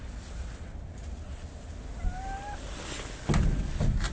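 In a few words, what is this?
chicken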